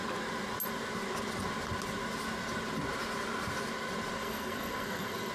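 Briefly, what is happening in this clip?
Steady hum of a Honeywell electric space heater running, with a few light clicks as the 10 mm bolts of a Lexus IS250's plastic engine undercover are turned by hand.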